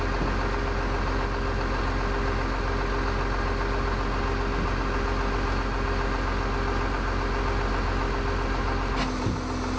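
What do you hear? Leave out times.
Tow truck engine running steadily.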